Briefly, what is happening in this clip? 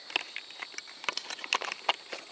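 Aluminum tent poles and nylon tent fabric being handled.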